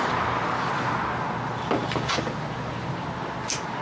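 Pruning shears snipping through Epiphyllum stems: three short sharp clicks, about two seconds in, a moment later, and near the end, over steady background noise.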